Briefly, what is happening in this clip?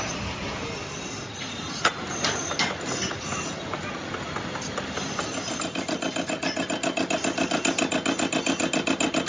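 Metal lathe running a spinning cutter disc that machines the face of a cast-iron pump body.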